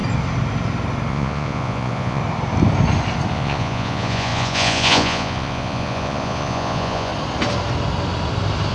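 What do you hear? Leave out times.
Vehicle engines running with a steady low rumble.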